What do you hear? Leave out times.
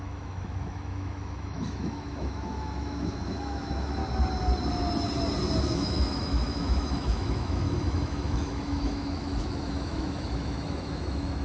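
Gold Coast G:Link light-rail trams.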